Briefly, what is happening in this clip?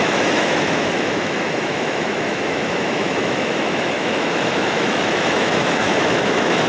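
Ocean surf.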